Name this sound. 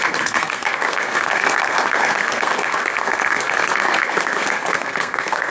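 applause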